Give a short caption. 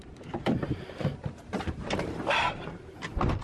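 Clicks and knocks of someone unlocking and climbing into a Chevrolet Silverado pickup's cab.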